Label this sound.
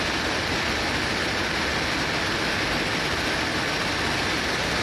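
microphone hiss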